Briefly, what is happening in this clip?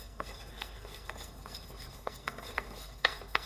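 Rifle suppressor being unscrewed by hand from the barrel: faint rubbing and scraping of metal threads.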